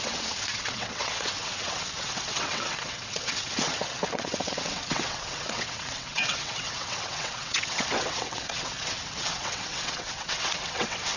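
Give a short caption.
Gloved hands squishing and mixing a wet filling of glass noodles and minced pork in a steel bowl: a steady crackly rustle of plastic gloves and noodles with many small clicks.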